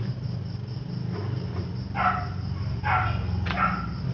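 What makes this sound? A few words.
dog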